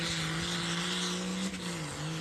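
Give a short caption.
Ford farm tractor's diesel engine running flat out under load as it pulls a weight-transfer sled, getting louder as it comes closer.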